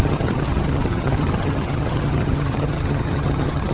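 A 2021 Harley-Davidson Street Bob's Milwaukee-Eight 114 V-twin running steadily at highway cruising speed, a deep, even rumble mixed with wind rush on the handlebar-mounted microphone.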